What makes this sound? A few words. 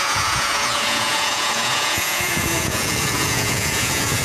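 angle grinder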